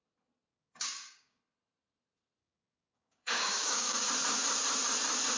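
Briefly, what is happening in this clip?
Two short sharp sounds.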